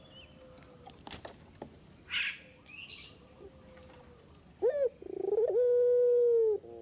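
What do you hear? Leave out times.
Young puter pelung, a domestic Barbary dove kept for its long coo, cooing loudly.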